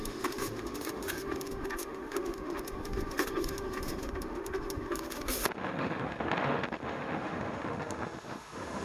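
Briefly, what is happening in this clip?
Car engines and traffic running in a queue at a red light.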